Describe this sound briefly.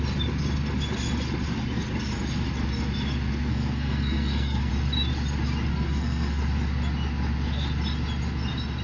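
Bulldozer's diesel engine running steadily under load, with scattered light metallic clinks.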